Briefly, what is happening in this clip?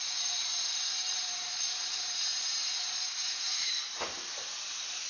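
Electric angle grinder with a wood-cutting blade running at full speed with a high whine and cutting into a wooden board.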